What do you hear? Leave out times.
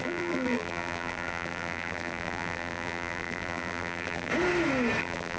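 Eurasian eagle-owl hooting.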